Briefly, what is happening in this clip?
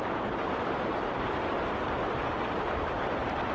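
Shallow river riffle running steadily over rocks.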